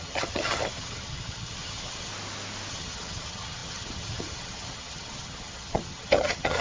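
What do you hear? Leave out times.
Spoon scraping and scooping wet Stone Fix reef cement in a plastic tub and working it into the seams of the rock.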